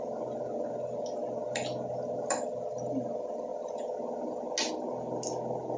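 Mouth sounds of eating: a handful of short, wet smacks and clicks from chewing food, spaced irregularly over a steady low background hum.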